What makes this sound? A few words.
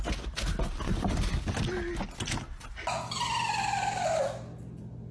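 dog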